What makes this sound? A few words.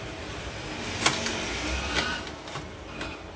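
printer handling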